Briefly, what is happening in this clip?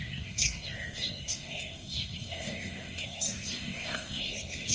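A chorus of small birds chirping and trilling, a busy mix of quick high notes, with softer lower calls now and then.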